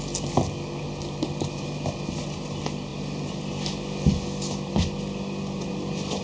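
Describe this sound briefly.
Puppies scuffling and playing on a sheet over a wooden floor.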